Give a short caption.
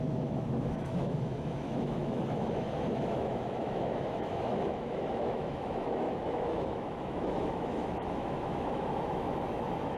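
Cabin running noise of a JR Central 383 series electric train travelling at speed.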